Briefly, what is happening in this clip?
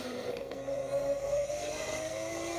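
Lamborghini Murciélago's V12 revving up and down hard while spinning donuts, with tyres squealing.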